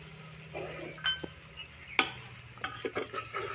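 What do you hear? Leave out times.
A metal spoon stirring pork curry in a metal pot over a wood fire, with several sharp clinks and scrapes against the pot.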